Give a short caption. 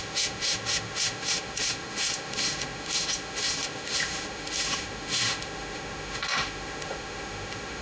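Threaded stainless-steel end cap of an electric screwdriver being unscrewed by hand.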